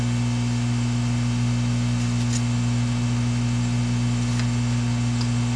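Steady low electrical mains hum, with a few faint ticks while pads on a circuit board are being tinned.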